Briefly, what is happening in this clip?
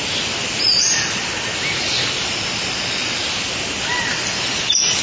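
Wild birds chirping and calling over a steady outdoor background hiss.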